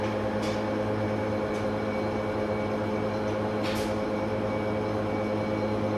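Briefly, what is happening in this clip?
Workshop machinery running with a steady hum, with the multi-bag dust extractor running.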